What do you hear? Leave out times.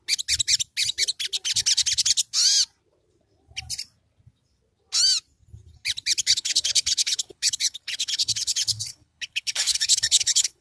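Olive-backed sunbird (sogon) singing.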